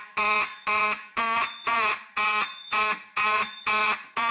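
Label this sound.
fire alarm horn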